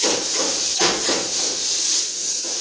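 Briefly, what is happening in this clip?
Dishes being washed by hand at a steel kitchen sink.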